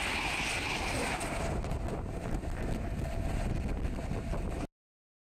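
A train passing on a main line: its high rushing hiss dies away about two seconds in, leaving a low rumble with wind buffeting the microphone. The sound then cuts off suddenly about five seconds in.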